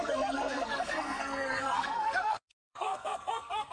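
A man's voice singing and laughing in a wavering way over audience noise, cut off suddenly about two and a half seconds in. After a brief gap, a gull calls: a fast run of rising-and-falling yelping notes, about five a second.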